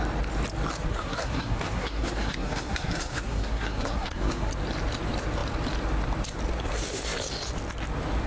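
Close-miked eating sounds: wooden chopsticks picking at sauce-coated spicy fried chicken, with chewing and many small clicks and smacks, and a bite into the chicken near the end.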